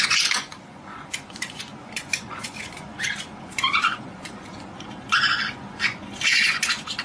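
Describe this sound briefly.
White-bellied caiques giving short, shrill squawks and chatter.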